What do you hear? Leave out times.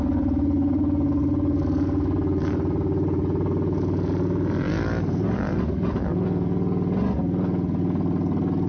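Can-Am Renegade XMR 1000 ATV's V-twin engine, fitted with a megaphone exhaust, running hard and steady, with the revs rising and falling several times. Scattered knocks and clatter sound over it.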